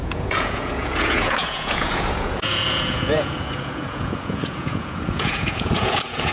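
A BMX bike's sharp landing impacts on concrete, the loudest a slam about one and a half seconds in and another sharp clack near the end, over a steady hum of street traffic.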